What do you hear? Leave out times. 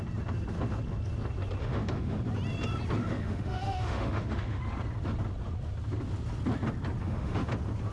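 Wind buffeting the microphone over the rumble of a small steel junior roller coaster train running along its track, with frequent rattles and clacks from the wheels and cars.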